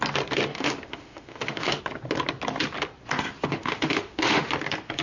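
Plastic lipstick tubes, lip gloss bottles and lip liners clacking against each other as a hand rummages through a plastic makeup bin: a rapid, irregular run of clicks.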